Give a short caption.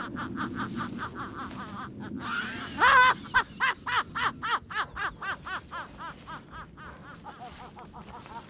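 High-pitched laughter in fast, even "ha-ha" pulses.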